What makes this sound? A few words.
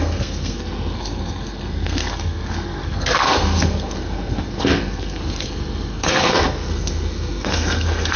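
spoon stirring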